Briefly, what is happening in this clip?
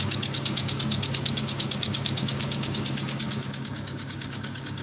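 Small homemade model steam engine running fast, with a rapid, even beat of exhaust puffs.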